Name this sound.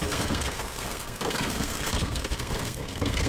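plastic toys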